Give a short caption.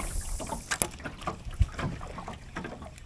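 Small fishing boat on open water: water lapping against the hull and wind gusting on the microphone.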